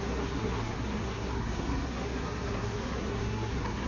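Semi-truck diesel engine idling with a steady, unchanging low hum.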